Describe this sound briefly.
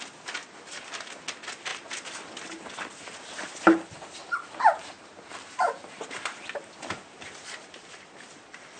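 Whippet puppies play-fighting on a duvet: rustling and scuffling of paws on fabric.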